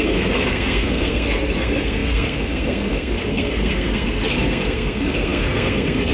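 Passenger train running along the track, heard from aboard: a steady rumble of wheels on rail with no let-up.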